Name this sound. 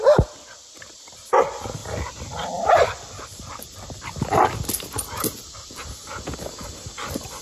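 dog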